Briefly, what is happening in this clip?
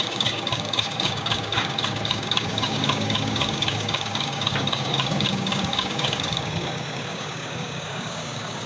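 Tractor diesel engine idling with a steady, rhythmic clatter.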